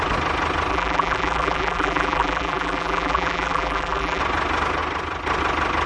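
A small engine running steadily with a fast, even rattle, dipping briefly about five seconds in.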